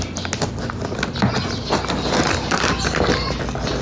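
Scissors snipping through the paper wrapping of a parcel, with the paper crinkling and rustling in irregular crackles; a louder crackle comes just before the end.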